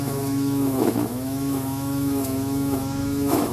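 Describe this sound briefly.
Electric motor of a lawn tool running with many overtones.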